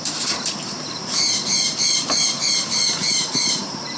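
Insects chirping in a quick, even run of short, high-pitched chirps, several a second, that starts about a second in and stops shortly before the end. A few faint clicks come at the start.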